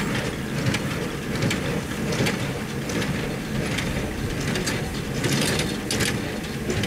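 Distant John Deere tractor pulling a small square baler: a faint low engine hum under sharp, regular ticks about every three-quarters of a second, the baler's plunger strokes packing hay.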